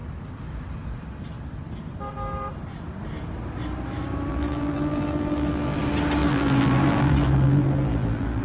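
A motor vehicle passes, its engine hum growing louder to a peak about seven seconds in and then easing off. A short horn toot sounds about two seconds in.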